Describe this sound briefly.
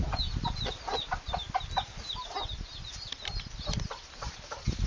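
Chickens clucking, with many short, high chirps mixed in throughout.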